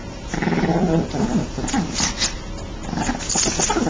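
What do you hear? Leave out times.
A chihuahua growling as it bites and wrestles a large plush toy.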